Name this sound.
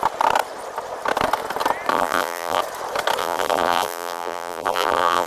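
handling noise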